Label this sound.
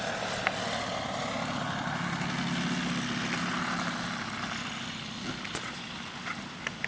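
model glider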